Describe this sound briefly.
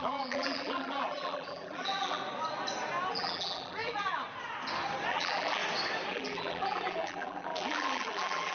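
Basketball dribbling on a hardwood gym floor during live play, with many short, high-pitched sneaker squeaks scattered throughout, in a large gym.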